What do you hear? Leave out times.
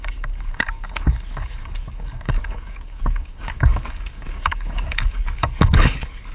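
Irregular scuffs, knocks and bumps of footsteps and camera handling on a dirt trail through brush, over a low rumble of wind on the microphone.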